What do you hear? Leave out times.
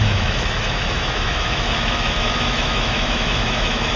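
Emergency vehicles' engines idling steadily, a constant low hum.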